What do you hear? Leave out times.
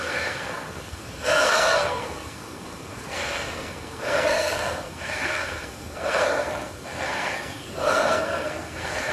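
A woman breathing hard from exertion during a dumbbell squat-and-twist exercise.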